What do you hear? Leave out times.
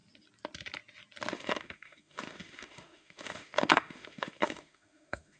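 Blocks of gym chalk crunching and crumbling as hands squeeze and break them into loose chalk powder: irregular soft crunches and gritty crackles.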